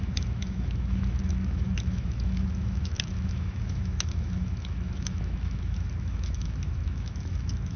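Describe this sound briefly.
Scattered light ticks and pops at irregular intervals over a low, steady rumble.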